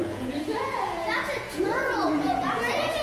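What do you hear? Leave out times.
Children's voices chattering and calling out.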